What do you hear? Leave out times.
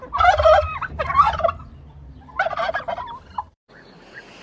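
A string of short animal-sound clips.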